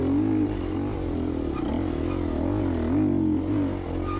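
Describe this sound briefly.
KTM EXC 250F dirt bike's four-stroke single-cylinder engine under way, its revs rising and falling continuously as the throttle is worked on and off.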